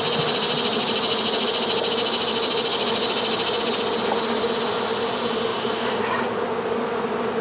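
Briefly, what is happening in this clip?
Honeybees buzzing steadily in a swarm around an open hive.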